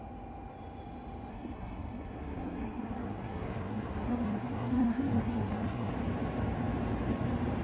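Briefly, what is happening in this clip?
N700-series Shinkansen bullet trains rushing through a station at high speed.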